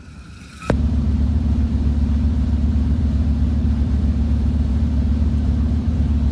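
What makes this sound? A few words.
boat engine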